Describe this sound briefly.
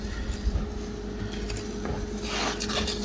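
Blue painter's tape being peeled slowly by hand off a plastic kayak deck.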